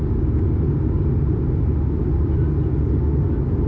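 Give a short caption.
Airbus A220 cabin noise on descent: a steady low drone of its Pratt & Whitney PW1500G geared turbofan engines and rushing airflow, heard inside the cabin near the wing.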